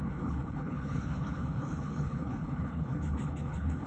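Manicure-table dust collector fan running steadily, a low, even whir, with faint light rustling near the end.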